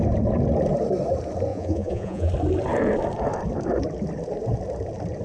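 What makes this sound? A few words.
scuba regulator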